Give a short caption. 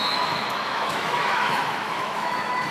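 Echoing din of a big sports hall full of volleyball courts: crowd chatter and shouts, with a few ball hits and shoe squeaks of a volleyball rally.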